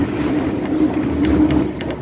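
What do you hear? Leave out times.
Inside an MTR M-Train carriage under way.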